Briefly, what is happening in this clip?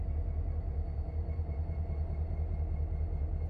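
Diesel engine of Union Pacific locomotive 4141, an EMD SD70ACe, running with a steady, evenly pulsing low rumble and a faint high whine.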